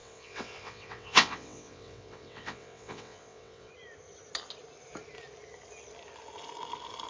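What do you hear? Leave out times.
A portable butane camp stove burning with a faint steady hiss under an aluminium kettle.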